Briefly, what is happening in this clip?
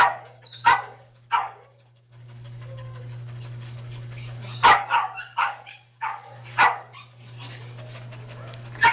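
Dogs barking in animal-shelter kennels.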